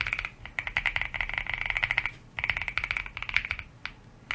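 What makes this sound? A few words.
mechanical keyboard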